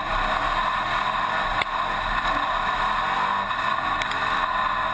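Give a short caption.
Winged dirt-track modified race car's engine running hard at racing speed, heard from a camera mounted in the cockpit. Its pitch rises and falls a little with the throttle.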